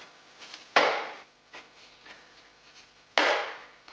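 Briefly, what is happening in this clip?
Wood-on-wood knocks from thin walnut divider strips being fitted into the slotted grid of a walnut tray by hand. There are four sharp knocks.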